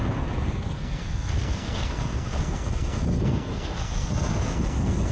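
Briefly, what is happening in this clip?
Wind buffeting an action camera's microphone during a fast run down a groomed piste, mixed with the scrape of a snowboard's edges on hard-packed snow. The rushing noise is loud and steady throughout, with an uneven flutter.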